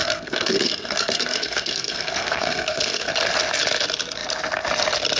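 Ice cubes clattering and clinking against each other, a plastic tub and a glass jar as they are handled and dropped in by hand, a steady run of small clicks.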